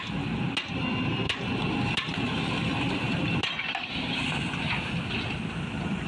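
A hand hammer bangs on the steel tailgate of an Ashok Leyland tipper truck, about one blow every two-thirds of a second, knocking the tailgate free so the tipped load of soil can pour out. The blows stop about four seconds in, leaving a steady truck engine running underneath.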